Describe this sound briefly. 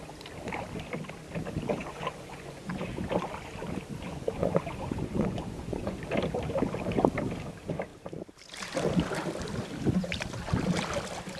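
Kayak paddling: paddle blades dipping and splashing and water lapping against the hull, with scattered knocks and some wind on the microphone.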